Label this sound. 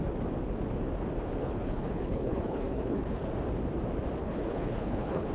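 wind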